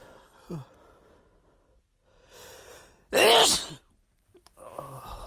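A person sneezing: a drawn-in breath, then one loud sneeze about three seconds in, and a softer breathy sound after it.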